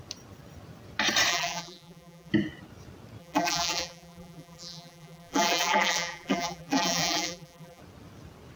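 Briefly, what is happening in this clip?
Plastic jars and a plastic bowl being handled and set down on a kitchen counter: irregular knocks, clinks and scrapes in short clusters, with silent gaps between them.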